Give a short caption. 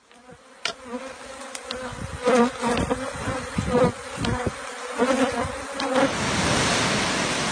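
A swarm of honeybees buzzing in a steady hum.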